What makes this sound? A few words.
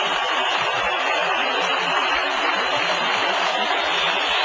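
crowd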